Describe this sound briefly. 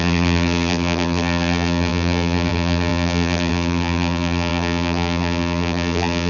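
A vehicle engine running with a steady low hum under an even haze of noise.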